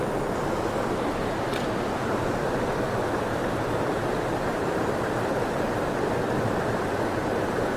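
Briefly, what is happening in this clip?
Small rocky river rushing over low cascades: a steady, even rush of water.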